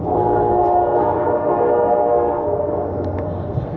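A horn sounding one long, steady-pitched blast of about three seconds, fading near the end.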